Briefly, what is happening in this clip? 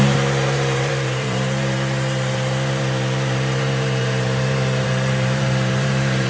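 Wood-Mizer LX150 portable band sawmill: its engine idles.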